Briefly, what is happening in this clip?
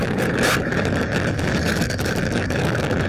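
Loud, dense, harsh noise: a rumbling low end under rapid crackling.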